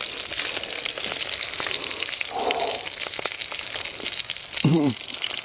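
Meat frying in a pan: a steady sizzle with many small crackles and spits.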